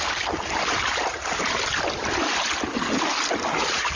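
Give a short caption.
Water splashing with the strokes of a kayak paddle as an inflatable kayak moves along, over steady wind noise on the microphone.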